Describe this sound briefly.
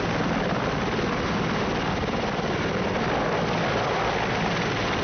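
German Air Force CH-53G heavy helicopter in a low hover, its rotors and twin turboshaft engines making a deep, dense rumble.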